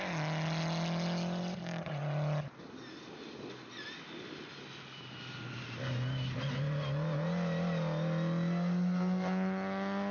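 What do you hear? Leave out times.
Rally car engines revving hard under acceleration, the pitch climbing and dropping sharply again and again as they shift up through the gears, with quieter gaps between runs.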